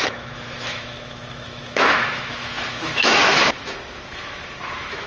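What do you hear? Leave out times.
Two sharp pops of a baseball smacking into a catcher's mitt, each ringing out with a long echo in a large indoor hall.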